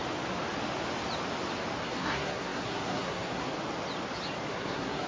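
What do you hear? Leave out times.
Open-field ambience: a steady rush of wind on the microphone.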